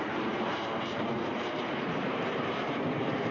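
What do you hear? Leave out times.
Blue Angels F/A-18 Hornet's twin turbofan jet engines roaring steadily overhead, the roar turning deeper as the jet climbs away.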